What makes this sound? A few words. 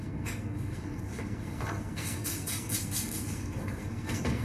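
hum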